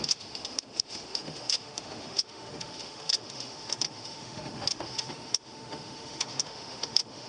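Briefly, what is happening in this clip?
Car driving on a wet road, heard from inside the cabin: engine and tyre hiss, with many small ticks of rain on the windscreen as the wipers sweep.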